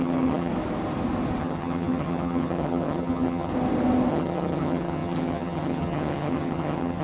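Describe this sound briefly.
BNSF diesel locomotives and their coal train running steadily across a steel trestle: a continuous low rumble with a steady engine hum.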